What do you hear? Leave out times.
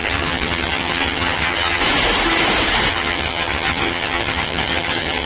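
Rain falling steadily, an even continuous hiss, with a few louder single ticks of drops now and then.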